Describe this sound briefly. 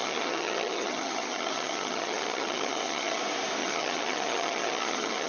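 Vacuum cleaner running steadily as continuous white noise, a dense rushing hiss with a steady hum.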